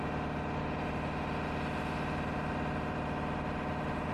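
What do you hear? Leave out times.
Diesel engine running steadily at a constant speed with a buzzy drone, powering the hydraulics of a Multitel J340TA truck-mounted boom lift while the raised boom moves.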